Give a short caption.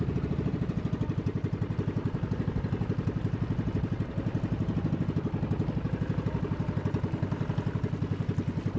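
Small engine of a wooden outrigger boat running steadily, a constant mid-pitched drone.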